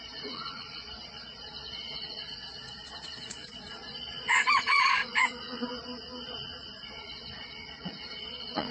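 Red junglefowl rooster crowing once about halfway through: a short crow of about a second, broken into a few notes. Insects keep up a steady high drone underneath.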